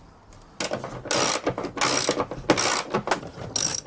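Ratchet wrench clicking in repeated short strokes, about one every half second after a quiet first second, tightening nuts coated with thread lock.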